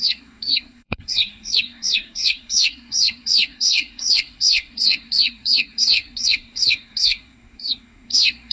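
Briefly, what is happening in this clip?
Baby chick peeping.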